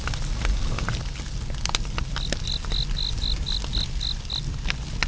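Wood fire crackling in a fire pit, with sharp pops scattered throughout over a low steady rumble. In the middle an insect chirps about nine times in quick, even succession.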